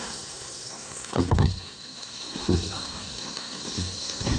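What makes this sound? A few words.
frying pan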